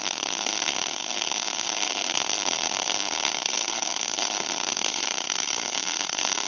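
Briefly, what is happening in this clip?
MIG welding arc running a bead on steel plate at 35% inductance, the machine's standard setting, at about 19 volts and 120–130 amps. A loud, steady, dense crackling sizzle that starts abruptly as the arc strikes.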